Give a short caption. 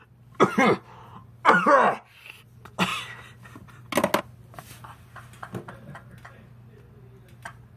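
A man's voice in short, irregular, breathy bursts, some with a rising and falling pitch.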